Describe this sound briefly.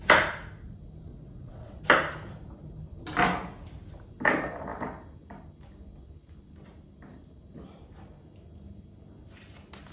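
Kitchen knife cutting an onion into wedges on a wooden cutting board.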